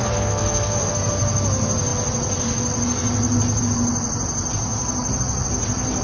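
Outdoor insect chorus: a steady, high-pitched trilling that runs on without a break.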